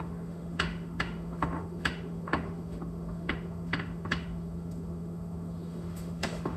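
Metal spoon clicking and tapping against a metal muffin tin and its liners while cupcake batter is spooned in: about a dozen short, irregular clicks over a steady low hum.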